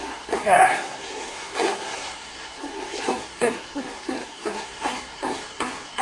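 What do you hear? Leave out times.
Short, quick brush strokes of a small trimmed-bristle brush working wet epoxy into fiberglass tape on a wooden hull seam.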